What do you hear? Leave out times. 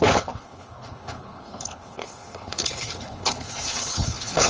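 Lumber boards knocking and scraping as they are handled and slid along a miter saw stand: a handful of sharp wooden knocks and clatters.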